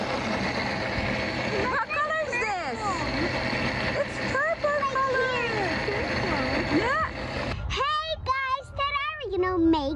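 Countertop blender running steadily as it blends berries into a purple mixture, then cutting off suddenly about seven and a half seconds in.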